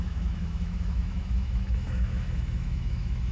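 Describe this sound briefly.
1969 International Harvester Loadstar 1700 truck's engine running.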